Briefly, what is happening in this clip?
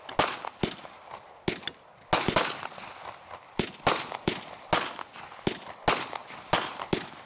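Imperial Dragon 'Kung Fu' 200-gram, 20-shot consumer firework cake firing.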